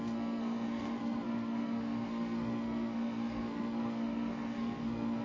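A steady machine hum with an even low drone that does not change.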